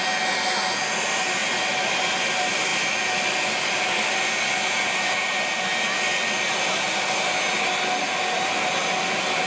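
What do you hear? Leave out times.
Jet car's turbine engine running steadily.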